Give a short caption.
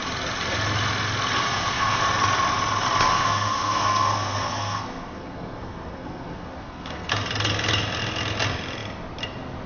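Wood lathe running while a turning gouge cuts the outside of a spinning wooden vase blank: a rough cutting noise of shavings peeling off, over a steady low hum.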